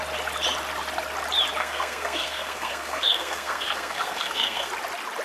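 Water trickling in a stream, with a bird giving short descending chirps about once a second that stop about four and a half seconds in.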